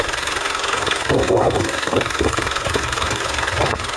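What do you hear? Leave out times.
An off-road 4x4's engine idling steadily.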